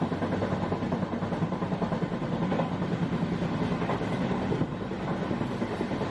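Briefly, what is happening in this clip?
Running noise of a Bm235 passenger coach at the tail of a moving train: steel wheels rolling on the rails in a steady rumble.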